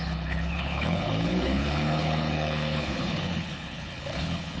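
TVR Vixen 1300 sports car's engine running, its note rising about a second in and falling back again a couple of seconds later.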